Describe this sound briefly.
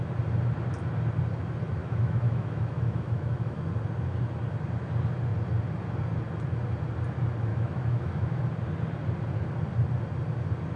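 Steady low engine hum.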